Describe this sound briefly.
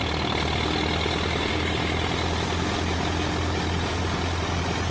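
A tractor-driven wheat thresher running steadily: the tractor's engine turns the thresher through a long PTO shaft, giving a constant low engine drone under a continuous rushing noise from the threshing machine as wheat sheaves are fed in.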